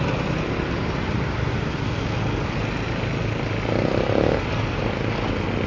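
Steady low engine hum of slow, jammed motor traffic, scooter and truck engines running at low speed, with a brief louder tone about three and a half seconds in.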